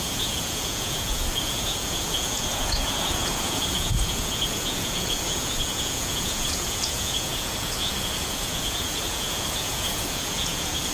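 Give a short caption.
Insects chirring steadily in a high, fast-pulsing drone.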